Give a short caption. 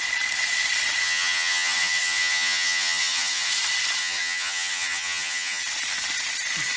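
Fish frying in hot oil in a frying pan, sizzling steadily.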